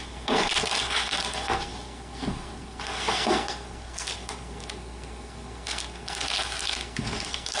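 Plastic and foil snack wrappers crinkling and rustling as they are handled and moved about on a tabletop, in irregular bursts.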